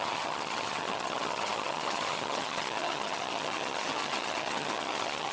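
Heavy rain pouring down onto a flooded street, a steady loud hiss with no let-up.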